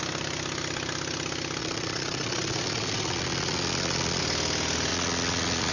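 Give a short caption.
Hummel Engines 45 hp half-VW, a two-cylinder air-cooled flat engine, running steadily on the ground and turning the propeller.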